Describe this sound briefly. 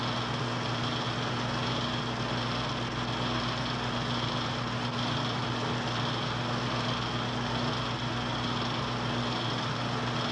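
Film projector running: a steady mechanical whir with a constant hum and a high whine, unchanging throughout.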